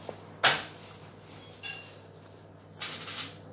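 Thin plastic bag crinkling in the hands as a baked calzone is handled over it: a sharp crackle about half a second in, the loudest sound, and a longer rustle near the end. A brief ringing clink about one and a half seconds in.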